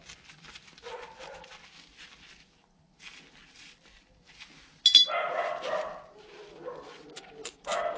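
An animal calling loudly several times from about five seconds in, in a few separate runs. Under it, small metallic clicks of a drum brake adjuster screw being turned and handled.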